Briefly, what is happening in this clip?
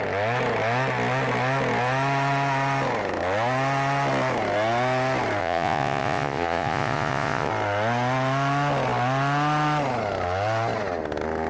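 Oshima 2PS petrol earth auger's 54 cc two-stroke engine drilling a 250 mm hole.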